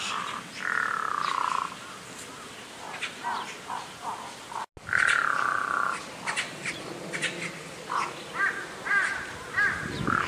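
Birds calling: a drawn-out whistled note about a second in, another just after halfway, then a run of short rising-and-falling chirps near the end.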